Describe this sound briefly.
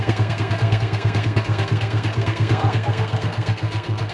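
Hand-cranked two-frame honey extractor spinning: the crank's gear drive and the frame basket whirring inside the metal drum as a steady low hum with a fast flutter, flinging honey out of the uncapped frames.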